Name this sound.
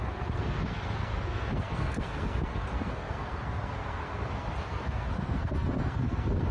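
wind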